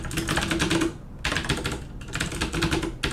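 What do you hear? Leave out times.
Typing on a computer keyboard: quick runs of key clicks broken by short pauses.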